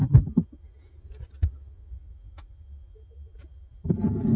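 A vintage eggbeater hand drill being handled on a wooden workbench. There is a cluster of knocks and clicks at the start, a few faint ticks, then a short rattling burst about four seconds in.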